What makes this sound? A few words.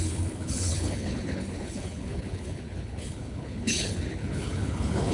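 freight train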